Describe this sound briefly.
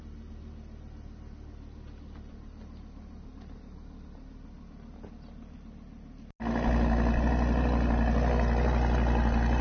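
Lamborghini Gallardo LP560-4's V10 engine idling.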